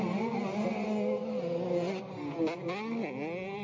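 85cc-class motocross bikes racing under throttle, their engines revving and changing pitch, with a sharp drop and rise in pitch about three seconds in as a rider comes off and back onto the throttle.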